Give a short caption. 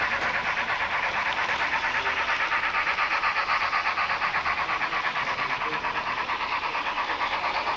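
HO-scale model train running along its track, a steady rattling noise with a fast, even pulse.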